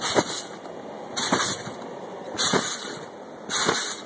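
Trampoline bouncing: four landings a little over a second apart, each with a short falling creak from the springs and mat and a burst of rushing noise.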